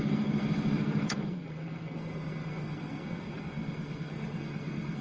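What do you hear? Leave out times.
GM 6.5-litre diesel V8 idling on both high-idle switches at about 1600 rpm.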